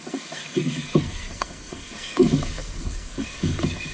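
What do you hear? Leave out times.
Handling noise in a fishing kayak: scattered small clicks and knocks from rod, line and hull.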